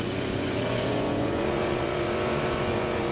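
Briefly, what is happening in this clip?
A Sportsman dirt-track race car's engine at full racing speed, heard from inside the cockpit.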